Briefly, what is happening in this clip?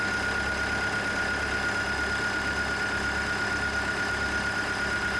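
Tracked excavator's diesel engine running steadily as the machine crawls slowly along, with a constant high whine over the low rumble.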